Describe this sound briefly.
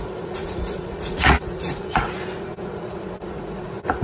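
Kitchen knife slicing onion and green bell pepper on a wooden cutting board.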